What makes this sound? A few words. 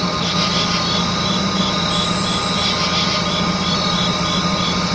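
ambient hum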